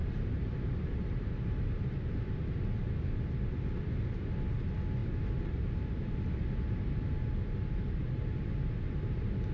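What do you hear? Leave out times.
Boeing 787 cabin noise: a steady, unbroken rumble of engines and airflow heard from inside the passenger cabin, with a faint steady whine above it.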